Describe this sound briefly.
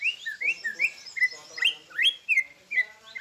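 White-rumped shama singing.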